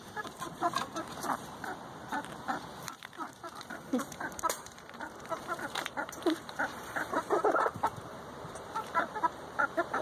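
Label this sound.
chicken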